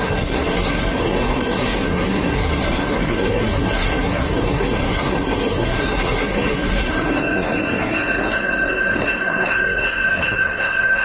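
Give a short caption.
Empty crude-oil tank cars rolling past, wheels clicking over the rail joints in a steady rumble.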